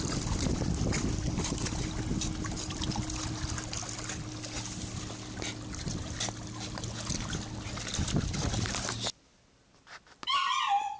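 Shallow creek water splashing and trickling over rocks as a small dog wades through it. It cuts off abruptly, and after a short silence comes a brief, loud squeak that falls in pitch.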